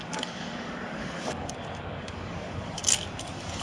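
Handling noises as a landing net and a freshly caught trout are worked by hand: soft scraping and rubbing, with a short rattle of clicks about three seconds in.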